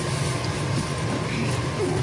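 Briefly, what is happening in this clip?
Steady low hum of room noise, with faint sounds of a kitchen knife cutting around the stem of a pumpkin.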